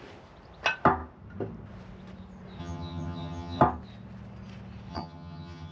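Hard metal clunks and knocks as a steel bar and a metal collar are worked against a cast-iron machine bed: two close together about a second in, a lighter one soon after, the loudest near the middle, and a lighter knock near the end.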